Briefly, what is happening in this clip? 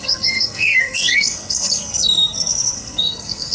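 Small songbirds chirping.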